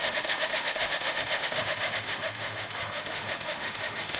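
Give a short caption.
Cotswold Heritage Perseus model steam engine running at speed, single cylinder and flywheel turning.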